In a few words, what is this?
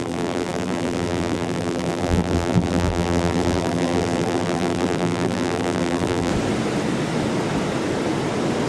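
rain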